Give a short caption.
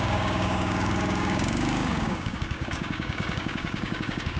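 Small Honda gasoline engine driving a fertilizer transfer pump, running steadily.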